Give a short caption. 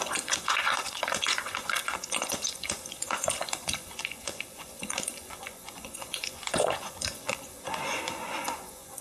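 Close-miked chewing of soft raw yellow stingray liver in sesame oil sauce, with many small wet mouth clicks and smacks.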